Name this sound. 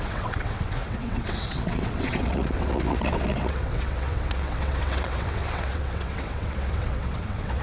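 slingshot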